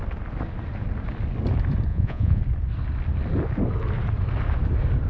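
Wind buffeting the ride camera's microphone as a mountain bike moves fast along the trail, a heavy low rumble that starts suddenly, with scattered clicks and rattles over it.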